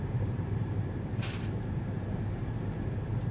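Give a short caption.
Running noise of a JR East E2-series Shinkansen heard inside the passenger cabin: a steady low rumble.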